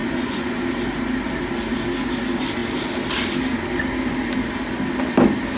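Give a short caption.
Knife work on a wooden cutting board while raw pork is sliced into chunks.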